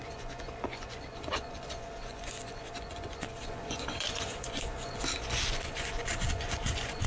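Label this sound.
handling noise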